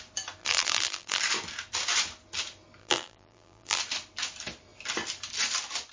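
Metal spoon scraping and patting thick cake batter across parchment-lined baking paper, the paper crinkling: a run of short irregular scrapes that cuts off just before the end.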